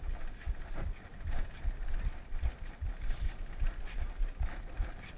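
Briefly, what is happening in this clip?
Mountain bike ridden fast down a rough, wet trail, rattling and clattering with many irregular knocks from the chain, suspension and tyres hitting rocks and ruts.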